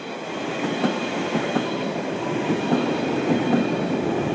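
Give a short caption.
London Underground 1992 tube stock trains running through an open-air platform.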